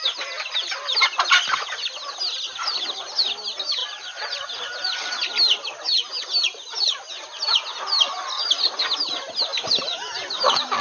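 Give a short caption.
A flock of chickens clucking, over many rapid, high peeping calls from young chicks.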